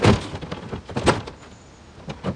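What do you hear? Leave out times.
Scrap and junk being tossed and set into a pickup truck's bed: a string of separate thuds and clunks with bursts of clattering plastic and metal, some of them loud.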